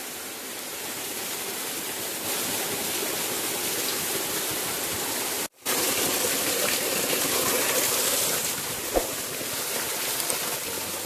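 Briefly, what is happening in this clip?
Steady rushing of a small jungle stream cascading over rocks.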